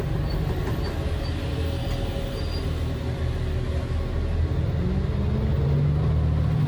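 Cummins ISL 8.9 L six-cylinder diesel of a New Flyer D40LF city bus running, heard from on board. About five seconds in the engine note rises as the bus pulls harder, then drops back near the end.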